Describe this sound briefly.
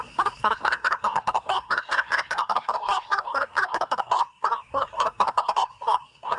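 White-breasted waterhen (ruak-ruak) calls: loud, rapid, repeated croaking notes in long runs, broken by short pauses a few times.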